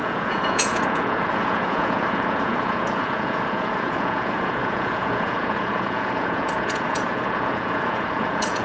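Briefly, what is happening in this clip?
Steady machine-shop running noise.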